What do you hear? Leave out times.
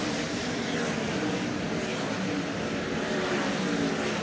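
A field of World of Outlaws 410 sprint cars racing on a dirt oval, their V8 engines running hard together at full throttle, the pitch of several engines wavering and overlapping as they pass through the turns.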